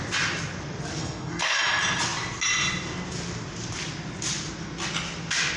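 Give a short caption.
A few scattered knocks over a steady low hum.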